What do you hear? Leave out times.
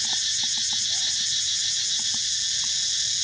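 Dense chorus of insects buzzing steadily at a high pitch, unbroken throughout.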